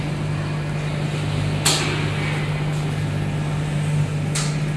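Steady low machine hum, with two short swishes about two seconds and four and a half seconds in.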